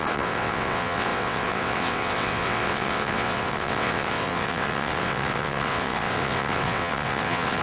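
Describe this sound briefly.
Steady outdoor ambience during snowfall.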